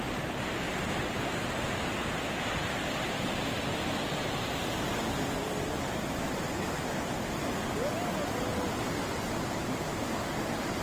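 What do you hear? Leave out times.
Flash-flood water of a hill torrent swollen by heavy rain, rushing and churning through its channel in a steady, unbroken roar of water.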